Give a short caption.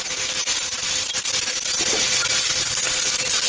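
Shallots, garlic and turkey berries frying in sesame oil in a clay pot: a steady sizzle full of fine crackling.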